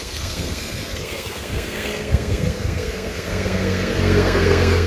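A motor vehicle's engine running steadily, growing louder about three and a half seconds in.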